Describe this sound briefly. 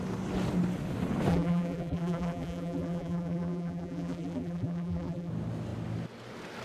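Boat engines running over the noise of waves, with wind on the microphone.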